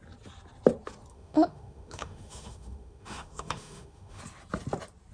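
Cardboard jewellery box and its snap-fastened inner folder being handled and opened: soft rustles with scattered clicks and taps, one sharper knock about half a second in.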